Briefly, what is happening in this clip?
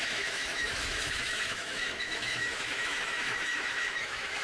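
Vintage LEGO 726 Western Train running laps on its blue plastic rails: the steady high whine of its small electric motor over the rattle of the wheels on the track.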